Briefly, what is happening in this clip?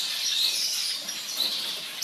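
Cut-throat finches chirping in a cage.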